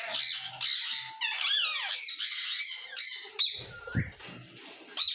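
Ringneck parakeets squawking and screeching in a rapid run of shrill calls, many sweeping sharply up and down in pitch.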